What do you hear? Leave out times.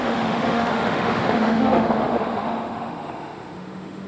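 An engine passing by.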